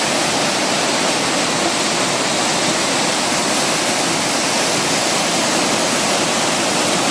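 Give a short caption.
Chōshi Ōtaki waterfall: a wide curtain of water crashing into its plunge pool, a loud, steady rushing.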